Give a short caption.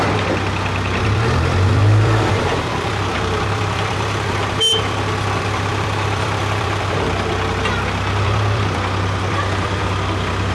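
CASE 770 EX backhoe loader's diesel engine running, revving up and settling back several times as the machine moves and works its loader bucket.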